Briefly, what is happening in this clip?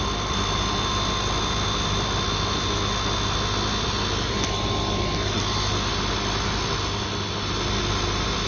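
An R-410A central air conditioner's outdoor condensing unit running steadily: a constant compressor and condenser-fan hum with faint steady higher tones.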